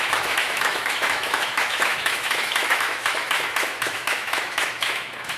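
Audience applauding, with one person clapping close by; the applause dies away near the end.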